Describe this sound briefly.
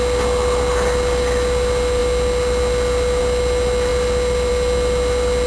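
Steady electrical whine at a single pitch over a low mains hum, a recording artefact.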